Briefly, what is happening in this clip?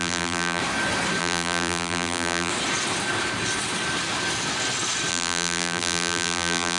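Covered hopper cars of a freight train rolling past close by: a steady rush and rumble of wheels on rail, with a thin high tone held throughout.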